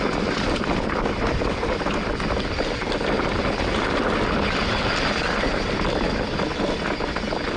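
Wind buffeting the microphone, with the rumble and rattle of mountain-bike tyres rolling over a rough track.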